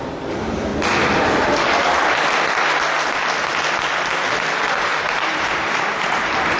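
Audience applauding, breaking out suddenly about half a second in, growing louder a second later, then slowly tapering off.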